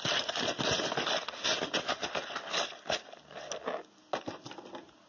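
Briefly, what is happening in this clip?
Rustling and crinkling as braided modular power-supply cables and their packaging are handled.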